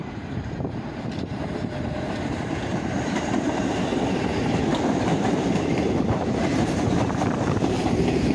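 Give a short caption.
New York City subway train coming into an open-air station and running along the platform.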